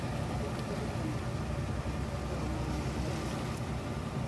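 A wooden fishing boat's engine running steadily under way, a constant low drone, with the rush of water along the hull.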